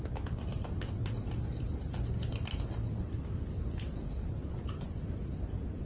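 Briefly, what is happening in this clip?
Cotton swab scrubbing around the rubber keypad of a TV remote control: faint, irregular scratchy rubbing and light clicks, over a low steady hum.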